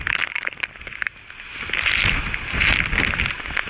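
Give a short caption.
Storm-force wind gusting, with rain driving against the microphone.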